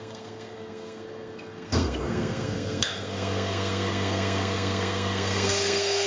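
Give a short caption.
A few knocks and rustles as a plastic sheet is handled.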